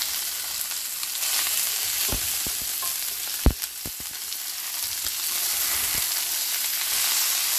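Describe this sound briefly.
Chuck roast steak searing in hot oil in a stainless frying pan.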